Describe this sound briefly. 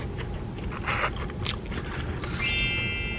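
A person eating steamed dumplings with wooden chopsticks from a styrofoam takeout box: chewing, with small clicks and brief rustles.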